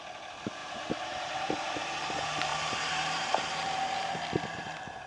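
2007 Dodge Ram 2500's 5.9-litre Cummins turbo-diesel inline-six driving past: it grows louder for about three seconds, then fades as the truck drives away.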